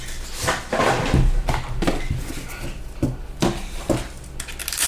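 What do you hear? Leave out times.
Trading-card pack wrapper rustling and crinkling in the hands as the pack is handled.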